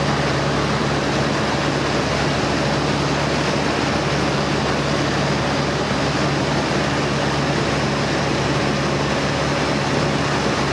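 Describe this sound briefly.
A de Havilland Chipmunk's four-cylinder Gipsy Major engine running steadily in flight, heard from inside the cockpit, with a constant rush of air.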